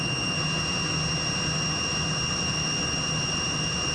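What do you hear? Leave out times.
Cabin noise of a Tupolev Tu-134B-3 in cruise flight: the steady rush of air and the drone of its two rear-mounted Soloviev D-30 turbofans, with two steady high-pitched whines above a low hum.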